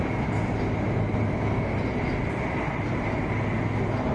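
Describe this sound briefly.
Joetsu Shinkansen train running at speed on an elevated viaduct, heard inside the passenger cabin: a loud, steady rumble and rush with a steady high whine and a few faint clicks.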